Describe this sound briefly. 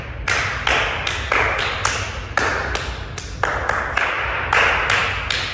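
Two people clapping their hands in short one-bar rhythm patterns, call-and-response style. The claps come in uneven groups, and each sharp clap rings briefly off the walls of a large, hard room.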